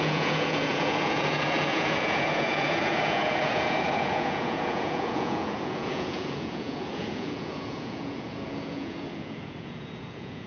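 Electric subway train accelerating away from the platform, a rising motor whine over the rumble of its wheels, fading steadily as it runs off into the tunnel.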